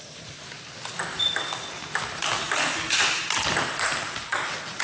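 Table tennis balls clicking off rackets and the table in irregular knocks from rallies. The clicks are sparse at the start and come thicker and louder from about a second in.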